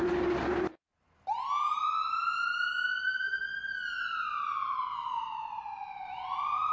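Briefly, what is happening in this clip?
Emergency vehicle siren wailing.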